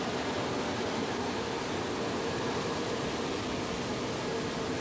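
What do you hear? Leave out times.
Tunnel car wash dryer blowers running, a loud, steady rush of air.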